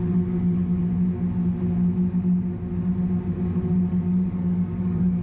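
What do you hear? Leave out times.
Slipform concrete paver running close by while paving: a loud, steady machine drone with a strong low hum.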